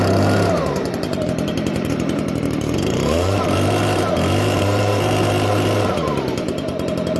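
2015 Stihl BG56C handheld leaf blower's small two-stroke engine running and being revved. It is at full throttle at first and drops back to idle about half a second in, then revs up again about three seconds in and holds high for a few seconds before falling back. It is a clean, smooth-running engine that runs very, very well.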